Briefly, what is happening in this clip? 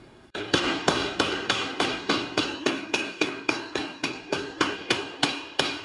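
Cobbler's hammer striking the built-up leather heel block of a boot held upside down on a last.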